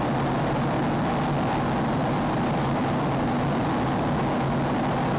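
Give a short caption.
Steady engine and airflow drone inside an aircraft cabin in flight, loud and unchanging, with a low hum running under the rushing noise.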